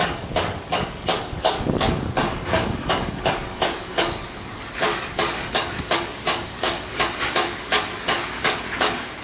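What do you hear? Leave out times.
Construction-site hammering.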